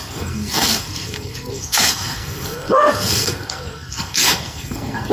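Steel shovel scraping and scooping through wet cement mix on a concrete surface, a sharp rasp about once a second as the mix is turned by hand.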